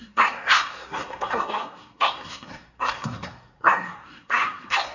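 A small shaggy dog barking at a squirrel: a rapid run of sharp barks, about two a second.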